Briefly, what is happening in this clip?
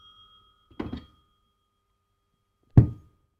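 Bell of a 1930s Ericsson bakelite telephone ringing in irregular bursts of rapid clapper strikes, each burst trailing off in a ring, with a few dull knocks between them.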